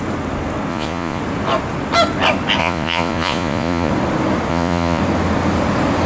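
Flamingos honking: a quick run of about six short calls about one and a half to three and a half seconds in, over a steady hiss of spraying water.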